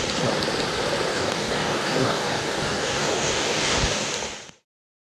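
Steady rushing noise of heavy rain with water running off, with a few light ticks of drops striking close to the microphone. It cuts off suddenly about four and a half seconds in.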